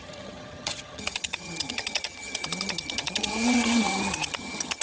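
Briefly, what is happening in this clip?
Small hatchet chopping and prying bark off an ironbark log standing on a stump.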